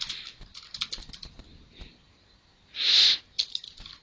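Computer keyboard typing in short irregular runs of key clicks. About three seconds in, a brief loud rush of noise, the loudest sound here, cuts across the clicks.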